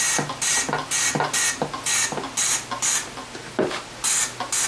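Trigger sprayer of Dawn Powerwash dish spray squirting into a small engine gas tank: about ten quick hissing squirts, roughly two a second, with a short pause and a single knock a little past the middle.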